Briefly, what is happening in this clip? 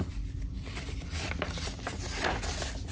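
Paper and cardboard being handled by hands in rubber gloves: a card and manual rustling and boxes being shifted, with scattered sharp taps and knocks.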